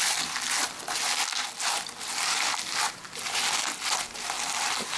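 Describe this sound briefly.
Hands squeezing and kneading a bowlful of small foam beads mixed into slime, giving dense, irregular crunching and crackling.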